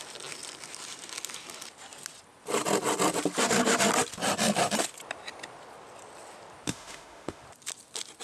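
Hand saw cutting through a small log, a quick run of back-and-forth strokes lasting about two and a half seconds, then several short sharp knocks of wood near the end.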